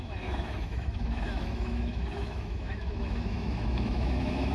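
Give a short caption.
Diesel bus engines pulling away and accelerating past, each engine note rising as it gathers speed.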